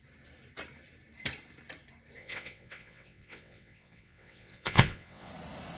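Clicks and clacks of a SPRI steel doorway pull-up bar being handled, then a loud clunk about four and a half seconds in as it is set down.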